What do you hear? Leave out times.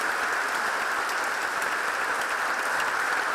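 Audience applauding, a dense, steady sound of many hands clapping.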